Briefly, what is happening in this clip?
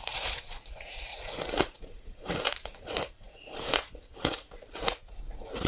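A person chewing mouthfuls of crushed coloured ice.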